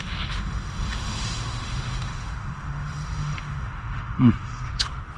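Light clicks of plastic cutlery on a plastic camping bowl as food is cut and eaten, over a low steady hum of outdoor background. Near the end, a man's appreciative "mm" while tasting the food.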